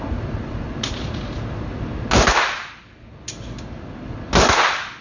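9 mm Luger pistol firing two shots about two seconds apart, each followed by a short echo in the indoor range. A few fainter sharp clicks fall between and after the shots.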